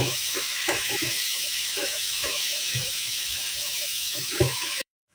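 Onions and ginger-garlic paste sizzling in hot oil and ghee in a pot, fried until the paste loses its raw smell, while a silicone spoon stirs and knocks against the pot now and then. The sizzling cuts off abruptly near the end.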